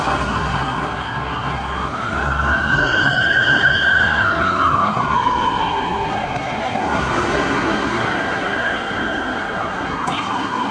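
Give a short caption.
Fire engine sirens sounding on emergency runs.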